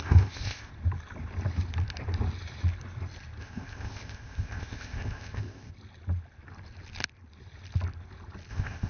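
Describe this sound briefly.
Wind buffeting the microphone with a heavy low rumble.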